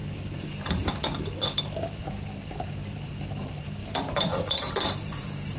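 Small hard clinks of ceramic or glass knocking together, in two quick clusters: a few about a second in and a louder run about four seconds in.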